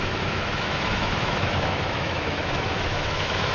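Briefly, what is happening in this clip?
Tractor engine running steadily under load while it pulls a FAE CH-45 strip-tillage implement, whose rotor churns soil and sugarcane trash, giving a dense, continuous mechanical noise.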